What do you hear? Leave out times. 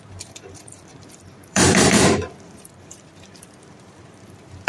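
A wooden spoon stirring rice in a stainless steel pot, knocking against the pot a few times.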